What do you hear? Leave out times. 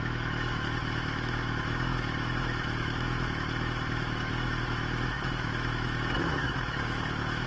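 Yamaha YZF-R1's inline-four engine idling steadily, with no revving.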